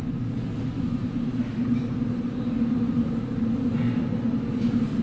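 Low, steady rumble of an approaching Seoul Subway Line 7 train echoing through the underground station, growing slightly louder.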